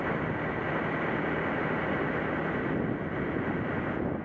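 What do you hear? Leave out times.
A steady roar of surf and wind.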